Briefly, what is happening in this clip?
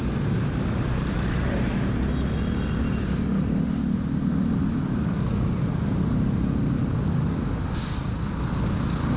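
A motorcycle riding slowly in dense city traffic: its engine running steadily under a low rush of road noise, with other motorbikes and cars close around it.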